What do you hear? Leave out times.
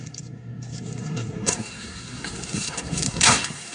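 Sharp pops of .22 rimfire cartridges going off inside a running microwave oven.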